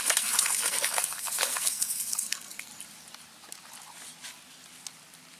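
Hooked catfish thrashing and splashing hard at the water's surface for the first two seconds or so. The splashing then dies down to light water sounds and a few drips as the fish is lifted out.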